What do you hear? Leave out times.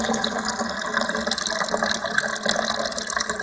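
Sodium sulfate solution poured from an aluminium foil tray of soaked aggregate into a plastic bucket.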